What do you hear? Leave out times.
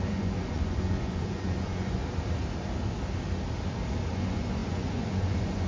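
Stainless steel conveyor-type microwave sterilization machine running: a steady low hum under an even rush of fan and ventilation noise, with a faint high whine that comes and goes.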